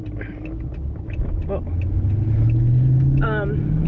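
Car engine and road noise heard from inside the cabin, the engine note rising steadily in pitch and growing louder as the car accelerates.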